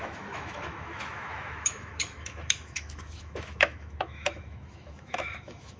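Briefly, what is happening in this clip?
Ratchet with a hex-bit socket loosening the Allen bolts on a throttle body.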